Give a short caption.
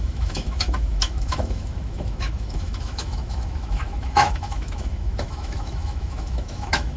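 Handling noise from a metal-cased computer power supply unit and its wire harness: scattered clicks, knocks and rustles as it is turned over and its wires are handled, over a low steady rumble.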